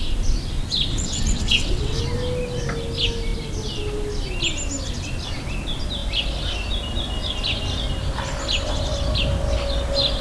Sound effects > Vehicles
Subject : A car honking in Gergueil Date YMD : 2025 04 27 17h03 Location : Gergueil France. Hardware : Zoom H5 stock XY capsule. Weather : Processing : Trimmed and Normalized in Audacity.